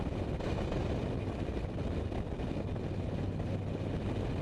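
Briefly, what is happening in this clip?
BMW E39 M5 with its 4.9-litre V8 and a custom RP Motorsport exhaust, cruising steadily at road speed. The sound is a loud, even rush of wind on the microphone and tyre noise.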